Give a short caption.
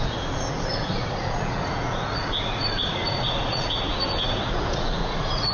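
Forest songbirds singing.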